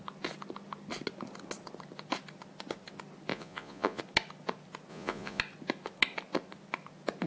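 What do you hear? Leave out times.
Mouth sounds.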